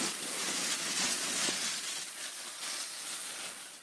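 Tissue paper and plastic air-pillow packing crinkling and rustling as they are pulled out of a cardboard box, dropping off briefly near the end.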